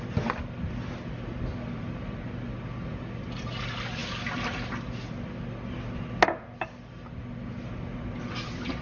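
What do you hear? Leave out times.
Milk pouring steadily into a large stainless stockpot of melted butter and flour.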